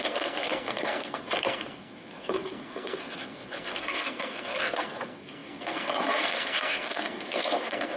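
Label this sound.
paper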